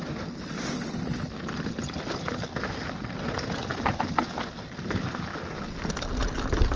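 Mountain bike rolling down a dirt singletrack, with tyres crunching over the ground and the chain and bike rattling over bumps. Wind buffeting the microphone grows stronger about five and a half seconds in as the bike picks up speed.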